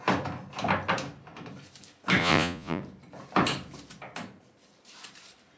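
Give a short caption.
A run of clunks and clicks as the lathe is set up by hand.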